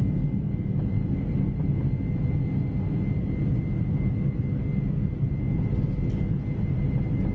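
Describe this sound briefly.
Boeing 747's four General Electric jet engines spooling up to takeoff thrust, heard inside the cabin.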